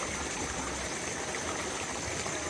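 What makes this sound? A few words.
stream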